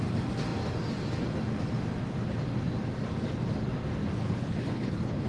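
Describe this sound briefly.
BNSF double-stack intermodal freight train rolling steadily past, its container-laden well cars running over the rails with a continuous low rumble of wheels and rail joints.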